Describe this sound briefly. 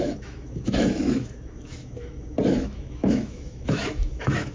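Wooden spatula stirring thick rajma curry in a frying pan, scraping and knocking against the pan in irregular strokes.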